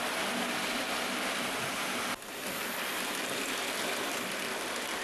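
Hornby OO gauge model train running on the layout's track: a steady rolling, whirring rush of the motor and wheels on the rails, broken by a short drop about two seconds in.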